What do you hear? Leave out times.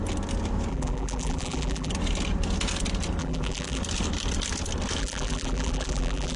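Small packets and items in a clear plastic storage box rustling and clicking as they are handled and sorted, in scattered bursts, over a steady low hum.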